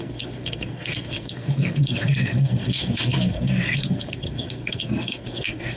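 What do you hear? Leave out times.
Cat licking and chewing a lickable paste treat squeezed from a tube: a run of small, quiet mouth clicks and smacks.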